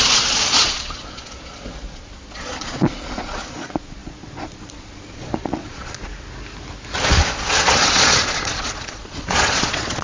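Plastic bag crinkling and rustling in bursts as black rubber waders are handled against it, with one sharp click about two and a half seconds in.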